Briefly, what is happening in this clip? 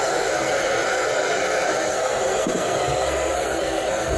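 Handheld gas torch burning with a steady hiss as it heats copper pipe fittings for soldering.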